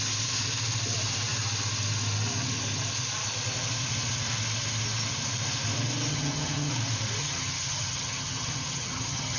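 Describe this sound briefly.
Onion, tomato and spice masala sizzling in oil in an aluminium degchi while a wooden spoon stirs it, the spoon scraping and tapping against the pot.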